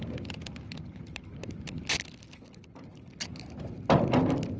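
Scattered wooden knocks and clicks from a wooden boat being worked with a long pole: the pole knocking and footsteps on the plank deck. There is a louder knock about two seconds in and a heavier thud a little past four seconds.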